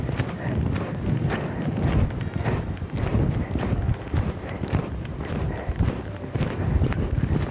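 Pony's hooves cantering on a sand arena surface: a steady run of muffled hoofbeats, about two strides a second.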